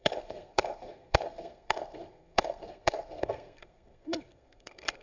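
Semi-automatic pistol fired in a quick string, sharp cracks about half a second apart, each with a short echo, and a few fainter cracks in between.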